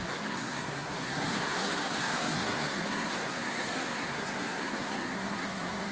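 Small waves washing onto a sandy shore and breaking against rocks: a steady hiss of surf that swells a little about a second in.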